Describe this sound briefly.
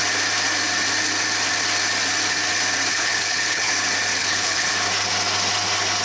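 Metal lathe running while a twist drill fed from the tailstock drills into a spinning cast-iron piston blank: a steady machine hum with higher steady whines.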